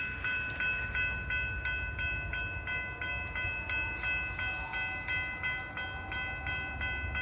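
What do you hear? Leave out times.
Approaching BNSF diesel freight locomotives rumbling closer while the lead unit's air horn blows a long, a long, a short and a final long blast, the grade-crossing signal. The horn gets louder as the train nears.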